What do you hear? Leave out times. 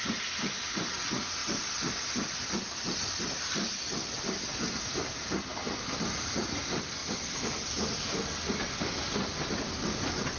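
Double-headed LMS Black Five 4-6-0 steam locomotives pulling a train away. A loud, steady hiss of steam from the open cylinder drain cocks runs over a rapid, even beat of exhaust.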